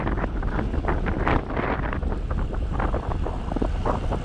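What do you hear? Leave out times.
Wind buffeting the microphone of a camera on a bicycle descending at speed: a loud, steady low rumble that gusts up and down.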